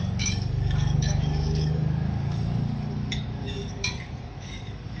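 Coconut milk being poured from a ceramic bowl into a stainless steel wok, with several sharp clinks of ceramic and metal against each other.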